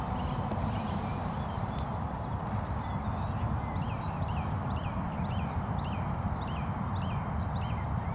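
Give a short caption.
Birds calling over and over in short chirps, over a steady low rumble of outdoor background noise, with a thin, steady high whine throughout.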